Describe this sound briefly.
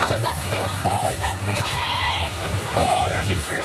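Several people shouting in raised, strained voices, too garbled to make out words, over a steady low rumble.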